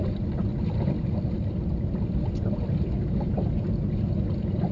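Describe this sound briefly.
Steady wind rumble on the microphone with water lapping against the hull of a small open boat, and a few faint light knocks.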